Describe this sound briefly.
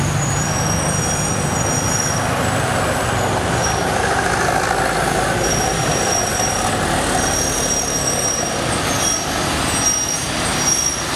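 Heavy diesel engine of a MAN TGS 40.400 truck running as the truck drives past and away, mixed with other road traffic.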